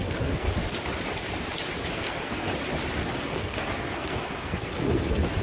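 Steady rain falling in a storm, with wind gusting. A deeper low rumble swells about five seconds in.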